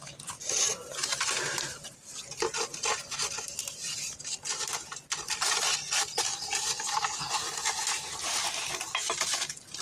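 Hands working a bamboo tube trap out of wet mud: irregular scraping, rustling and light knocks of bamboo and soil.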